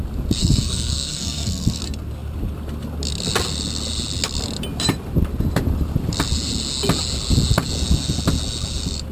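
Trolling reel whirring in bursts as line is cranked in against a hooked fish: three spells of winding, each a second and a half to three seconds long and stopping sharply, with scattered clicks. A steady low boat-engine hum runs underneath.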